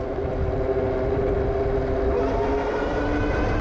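Wind rumble on a helmet-mounted microphone with a steady whine from a Super73 electric bike's motor while riding. The whine drops a little in pitch past halfway as the bike slows to a stop.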